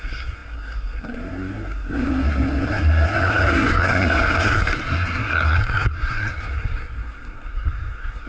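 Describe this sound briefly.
Two-stroke motocross bike engine revving hard under load, its pitch climbing and dropping again and again as the rider works through the gears.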